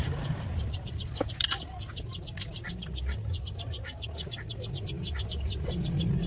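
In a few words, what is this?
aluminium profile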